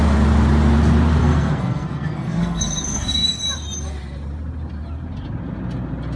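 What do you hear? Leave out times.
CNG garbage truck's engine running and pulling away, its pitch rising through the gears with several shift breaks, loudness swelling and fading as the truck passes.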